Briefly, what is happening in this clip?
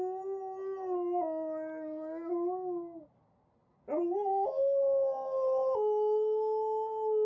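Alaskan Malamute howling in answer to a siren outside.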